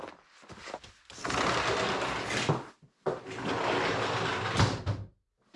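A sliding entrance door rumbling along its track twice, open and then shut, each slide of a second or two ending in a sharp knock against its stop.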